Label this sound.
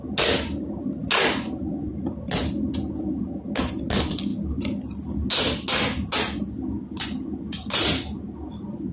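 adhesive tape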